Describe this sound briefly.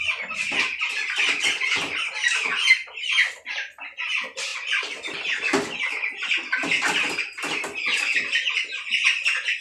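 A flock of broiler chickens cheeping continuously in many overlapping high-pitched calls.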